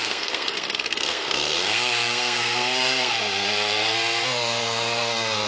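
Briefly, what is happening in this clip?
Gas chainsaw cutting into a large cedar log, trimming it to fit through a sawmill; the engine's pitch rises and falls as the load changes.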